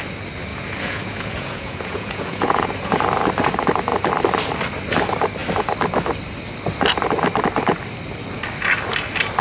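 Night insect chorus: crickets make a steady high trill, with a very high chirp repeating about twice a second above it. Scattered light scuffs and clicks come and go over it.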